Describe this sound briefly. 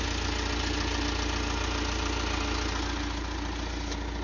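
1987 John Deere 310SE backhoe loader's diesel engine idling steadily, heard close to the open engine compartment.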